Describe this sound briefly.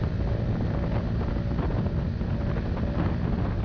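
Honda scooter's engine running steadily at cruising speed, with wind buffeting the microphone.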